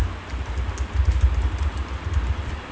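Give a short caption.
Computer keyboard typing.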